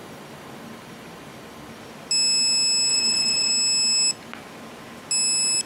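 Polaroid Cube+ action camera beeping: one long, steady high-pitched beep of about two seconds, then a click of its button and a second, short beep.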